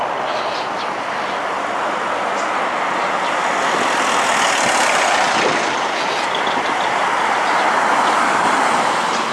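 Road traffic: vehicles passing, the noise swelling to a peak about four and a half seconds in and again shortly before the end.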